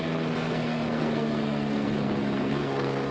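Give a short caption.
A vehicle engine running steadily under road and wind noise.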